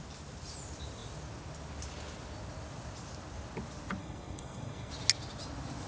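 Glass beer bottle set down on a slatted wooden table: two soft knocks about three and a half seconds in, then a single sharp click about a second later, the loudest sound. Faint high chirps and a steady low background noise lie behind them.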